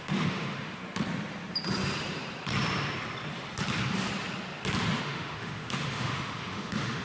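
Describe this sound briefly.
Basketball bouncing on a hardwood gym floor in irregular dribbles and thuds, echoing in the large hall, with short rubber sneaker squeaks now and then.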